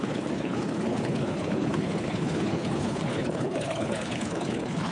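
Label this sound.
motorcycle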